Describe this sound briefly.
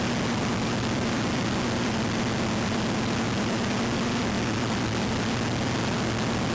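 Front-engine dragster's engine idling steadily through open zoomie headers, heard up close from on board, a loud even rumble that holds one pitch.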